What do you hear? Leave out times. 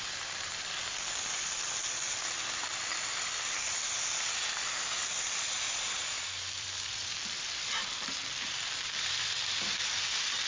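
Thin smashed beef patties sizzling steadily on a hot griddle over charcoal. A few sharp clicks sound through the sizzle.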